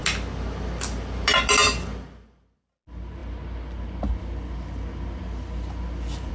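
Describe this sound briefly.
Socket ratchet clicking as a nut on the exhaust silencer's clamp is worked, with a few sharp metal clanks of tools on a steel bench. After a sudden break, quieter clinks and scrapes of metal parts being handled.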